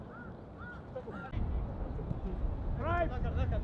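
Footballers shouting on the pitch: a few short faint calls early, then a louder shouted call about three seconds in, over a low rumble that sets in about halfway.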